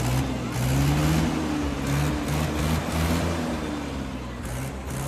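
Mahindra 585 DI tractor's diesel engine running under throttle as it drives, its pitch rising and then easing off.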